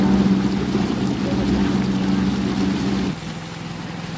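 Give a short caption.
Motorboat engine running with a steady low hum over a hiss.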